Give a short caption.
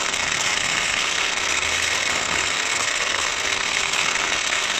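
MIG welding arc with CO2 shielding gas, a loud steady crackle full of spatter.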